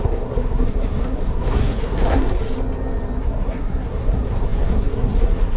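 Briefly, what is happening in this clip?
Alexander Dennis Enviro400 double-decker bus engine running, heard from inside the lower deck.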